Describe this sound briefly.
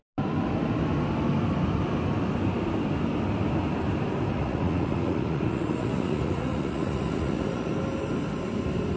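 Queensland Rail electric multiple-unit commuter train running through the station: a steady rumble of wheels on rail with faint whining tones and some wheel squeal.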